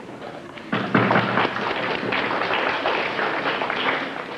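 Flexible aluminium duct hose crinkling and clattering as it is handled: a dense burst of crackles and thuds that starts suddenly about a second in and lasts about three and a half seconds.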